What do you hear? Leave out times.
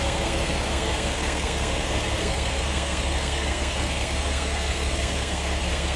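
Freightliner Cascadia semi tractor's diesel engine idling steadily.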